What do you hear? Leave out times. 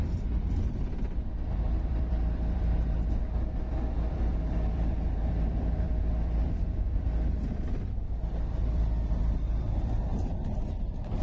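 A bus's engine running steadily at highway speed, heard from inside the cab, with tyre and road noise.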